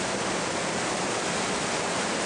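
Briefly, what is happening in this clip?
River whitewater rapids rushing steadily.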